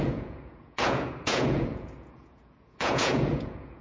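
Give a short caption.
Semi-automatic 5.56 rifle fired about a dozen times at an uneven pace, some shots in quick pairs and a longer pause before the last, each shot ringing out in the echo of an indoor range.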